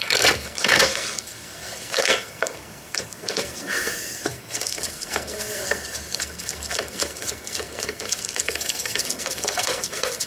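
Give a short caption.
Irregular small clicks, taps and knocks of hands and a screwdriver working on the plastic case of a Philips D6350 cassette recorder.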